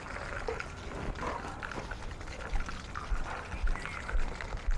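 Footsteps on a paved tile path: soft low thuds about twice a second from about halfway in, over faint scuffing and light clicks.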